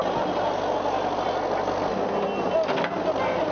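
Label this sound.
backhoe loader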